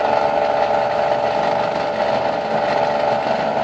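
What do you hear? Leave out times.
Benchtop drill press drilling into a wooden board.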